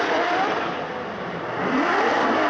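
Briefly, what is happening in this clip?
Two drift cars, a Nissan Silvia and a BMW 3 Series coupe, sliding in tandem, their engines revving hard up and down with the throttle over a constant tyre screech.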